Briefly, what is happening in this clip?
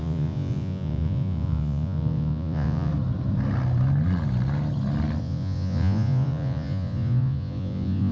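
Several small hatchback autocross cars' engines running and revving together on a muddy dirt track, their pitch rising and falling as they accelerate and ease off.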